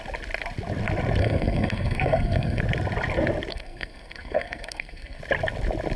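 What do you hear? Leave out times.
Muffled seawater sloshing and gurgling around a GoPro Hero 3 waterproof housing held just under the surface, with scattered sharp clicks.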